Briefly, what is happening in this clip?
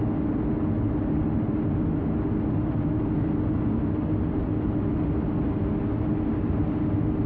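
A docked cruise ship's machinery humming steadily: a low rumble with several held tones over it, even in level.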